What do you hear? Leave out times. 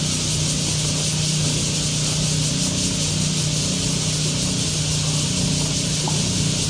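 Steady, loud high-pitched chorus of cicadas in the surrounding trees, unbroken throughout, with a faint low hum underneath.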